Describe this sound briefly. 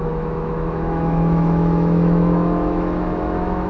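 Honda Civic EG6's B16A2 1.6-litre VTEC four-cylinder engine heard from inside the stripped-out cabin, running hard on track.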